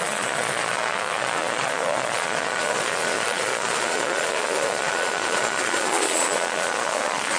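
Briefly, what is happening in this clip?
Helicopter flying nearby, its rotor sound growing steadily louder as it comes closer.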